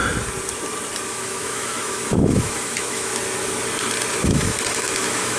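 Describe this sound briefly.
Hard plastic parts of a transforming-robot figure handled and pressed together close to the microphone: a few dull bumps.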